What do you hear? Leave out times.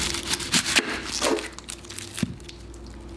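Kitchen knife cutting mushrooms on a cutting board.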